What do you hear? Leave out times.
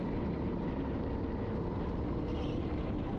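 A go-kart running at speed, heard onboard.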